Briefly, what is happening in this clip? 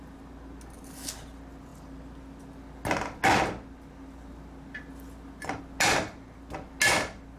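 Steel cleaver striking a wooden cutting board as garlic cloves are crushed and chopped: scattered heavy knocks.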